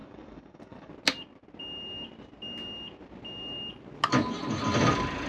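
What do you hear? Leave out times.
Sailboat's inboard diesel engine being started from its cockpit control panel: a click, three short beeps from the panel.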